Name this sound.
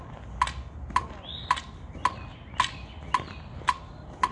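metronome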